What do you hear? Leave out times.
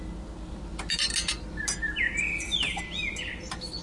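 Clinks and knocks of cutlery, plates and glasses, with short high chirps in scattered clusters and a faint steady hum underneath.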